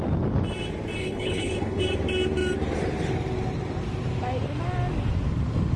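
Road and wind noise from riding a two-wheeler through traffic. About half a second in, a rapid string of short high beeps lasts about two seconds, with a vehicle horn sounding under it.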